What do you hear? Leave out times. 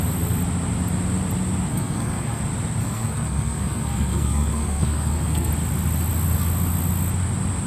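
Steady outdoor ambience.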